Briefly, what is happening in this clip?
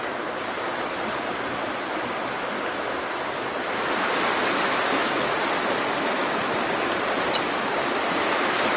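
River water flowing over a shallow, stony bed.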